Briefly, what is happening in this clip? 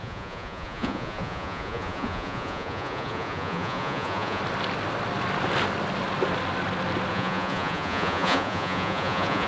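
A 4WD ute's engine running as it drives through a shallow rocky river, with water splashing and rushing around the tyres. A few sharp knocks break through, about four in all.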